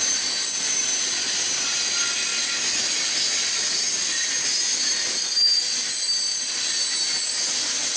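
Freight train of covered hopper cars rolling past, its wheels giving a steady high-pitched squeal over the noise of the cars on the rails.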